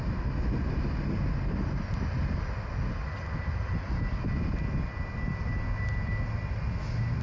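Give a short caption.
Metra MP36PH-3S diesel-electric locomotive running as it rolls slowly toward the listener, a steady low diesel rumble. A thin, high-pitched whine comes and goes over it.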